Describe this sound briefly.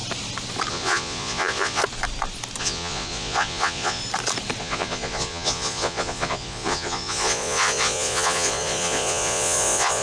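Irregular sharp knocks and clatter of boots and loose stones on rocky soil as a digger walks down into a stony pit.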